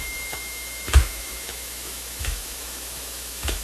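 Four light knocks a little over a second apart, as of objects set down on a tabletop, with a faint thin high tone through the first two seconds.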